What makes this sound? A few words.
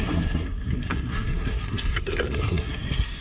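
bicycle riding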